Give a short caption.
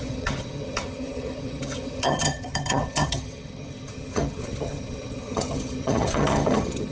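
A metal spoon pressing cooked adzuki bean paste through a mesh sieve and scraping in an aluminium pot: scattered clinks and scrapes of metal on mesh and metal.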